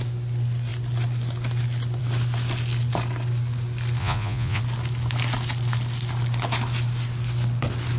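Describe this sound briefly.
Cellophane shrink wrap being torn and peeled off a DVD case, crinkling and crackling in irregular bursts over a steady low hum.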